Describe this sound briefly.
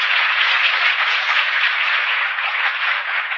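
Audience applauding: a steady, dense clatter of many hands clapping, heard through an old restored recording with little bass or treble.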